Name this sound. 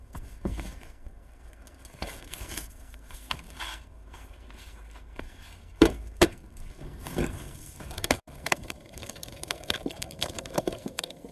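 car seat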